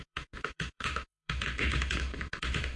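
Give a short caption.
Continuous typing on a 67% mechanical keyboard with lubed and filmed Gateron Brown tactile switches, Akko Wave ASA-profile keycaps and an EVA-foam-dampened case: a dense stream of keystrokes broken by a few short pauses.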